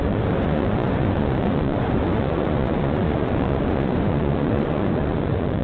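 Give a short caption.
Onboard sound of a Multiplex FunCub radio-controlled plane in flight: its electric motor and propeller running steadily under a loud, even rush of propeller wash and airflow over the camera's microphone. A faint motor tone shifts slightly in pitch as the plane manoeuvres.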